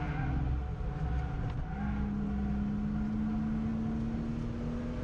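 BMW 323ti's 2.5-litre straight-six engine heard from inside the cabin on track, running rough and unsteady through a corner, then pulling hard from about one and a half seconds in with its pitch rising slowly as the revs climb.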